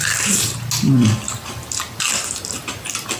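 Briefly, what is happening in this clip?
Close-up sound of a person biting and chewing corn on the cob: a series of short crunchy bites at irregular intervals, with wet chewing between them.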